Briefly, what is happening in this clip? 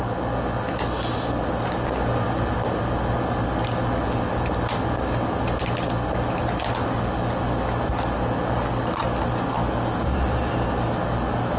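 Kitchen scissors cutting through cooked king crab leg shell: sharp cracks and snips scattered irregularly.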